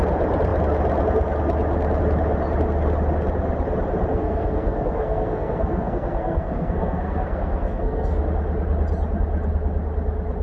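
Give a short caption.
Diesel engine of a GWR High Speed Train's Class 43 power car running loud as the train pulls away, its low hum fading steadily as it draws off into the distance.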